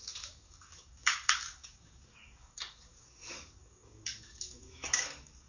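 Eating a seafood boil: wet clicks and crackles of boiled seafood shells being peeled by hand, mixed with chewing and lip smacking. Two louder cracks come close together about a second in, and another about five seconds in.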